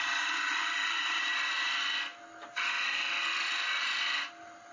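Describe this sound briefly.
Bowl gouge cutting a spinning wood blank on a lathe.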